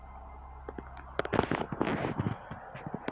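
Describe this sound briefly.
Strips of adhesive edge tape being pulled apart and handled.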